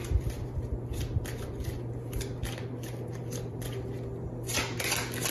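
Deck of tarot cards being shuffled by hand: scattered soft card clicks, then a quick run of snapping card sounds near the end.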